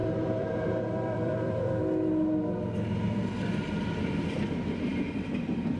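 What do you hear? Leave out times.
Freight locomotive horn sounds two blasts at the grade crossing.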